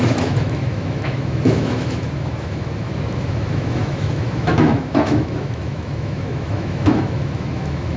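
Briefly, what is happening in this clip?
A steady low hum with scattered rustles and light knocks from orchid stems, leaves and plastic water tubes being handled on a counter.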